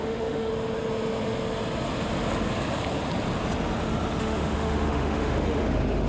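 Minivan taxi driving up and pulling in: a steady engine and tyre rumble that grows louder and deeper toward the end. A steady hum fades out about two and a half seconds in.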